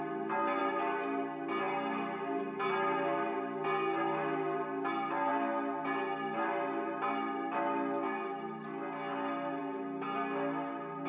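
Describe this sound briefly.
Several church bells ringing together.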